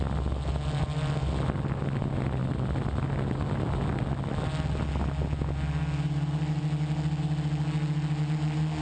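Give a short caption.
Quadcopter's electric motors and propellers running, a steady pitched buzz that wavers as the throttle changes.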